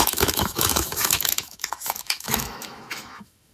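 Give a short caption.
Foil wrapper of a trading-card pack being torn open and crinkled by hand.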